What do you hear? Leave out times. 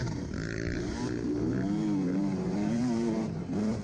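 Dirt bike engine under way, its revs rising and falling again and again as the rider works the throttle and shifts.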